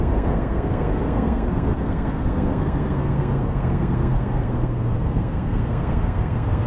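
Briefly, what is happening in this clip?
Honda CBR500R's parallel-twin engine running on the move, its revs rising and falling several times, under heavy wind noise on the microphone.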